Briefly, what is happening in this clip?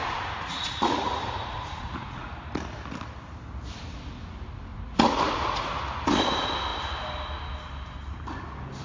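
Tennis ball struck back and forth with rackets in a rally.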